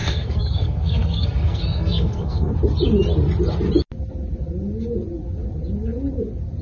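Domestic pigeons cooing: repeated low coos that rise and fall in pitch, starting about one and a half seconds in and going on after a brief dropout near the middle, over a steady low hum.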